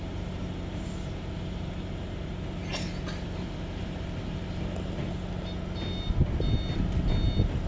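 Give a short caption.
Heavy excavator's diesel engine running steadily, swelling louder several times as it works under load.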